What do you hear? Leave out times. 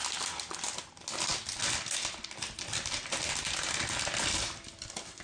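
Foil blind-bag packet crinkling and tearing as it is ripped open by hand.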